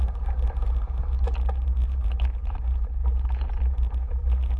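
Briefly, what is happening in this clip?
A bike running fast over a bumpy woodland dirt trail, heard from a camera mounted on the bike: a steady heavy rumble of wind and vibration, with many small rattles and knocks from the trail.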